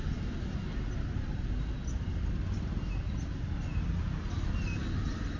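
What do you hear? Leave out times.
City street traffic: cars and motorbikes passing in a steady low rumble.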